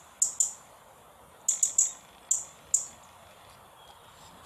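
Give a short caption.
European robin giving sharp, high 'tic' calls, singly and in quick runs of two or three.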